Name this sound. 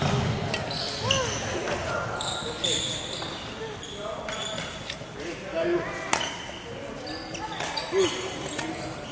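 badminton rally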